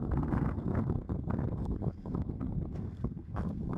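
Wind buffeting the microphone in gusts, with irregular crunching knocks of footsteps on gravel.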